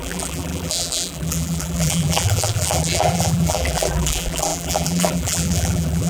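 Steel ladle stirring thin flour batter in a stainless steel bowl: faint, irregular clicks and scrapes of metal on metal.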